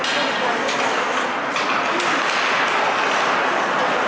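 Ice hockey game sound in an arena: a steady din of spectator chatter and skating, with a couple of sharp knocks from the play, one just after the start and another a little before halfway.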